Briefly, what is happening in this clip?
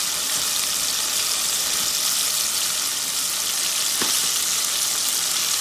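Flour-coated fish fillets deep-frying in hot oil in a deep pot: a steady, even sizzle with fine bubbling.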